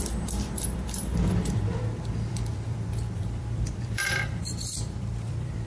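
Small metal clinks and taps from the stainless beer-tap shank and its nut and fittings being unscrewed and handled, with a louder clink about four seconds in. A faint steady low hum runs underneath.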